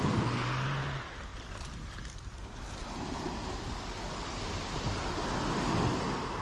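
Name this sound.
waves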